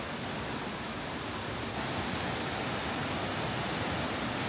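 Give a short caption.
Waterfall's rushing water, a steady even roar.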